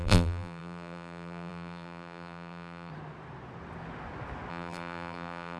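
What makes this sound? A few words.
car door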